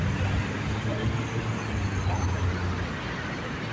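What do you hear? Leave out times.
City street traffic noise as a low-floor tram rolls past.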